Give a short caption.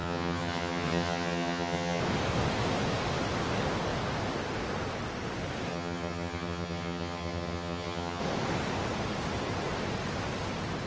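Ocean surf.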